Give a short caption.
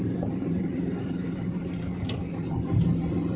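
Steady drone of a car's engine and road noise while driving.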